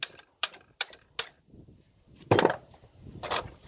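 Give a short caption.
Metal clicks and knocks from a Woods BK-7500 backhoe's hydraulic boom cylinder being worked apart in a bench vise.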